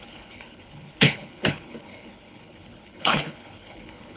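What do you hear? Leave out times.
Tarot cards being handled and shuffled on a table: a handful of sharp card snaps and slaps.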